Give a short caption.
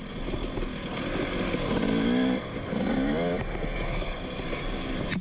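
KTM two-stroke dirt bike engine heard from on board, revving up and dropping off over and over as the throttle is worked along a rough trail.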